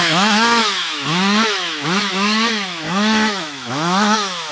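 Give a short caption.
Husqvarna 560 XP two-stroke chainsaw limbing a felled tree.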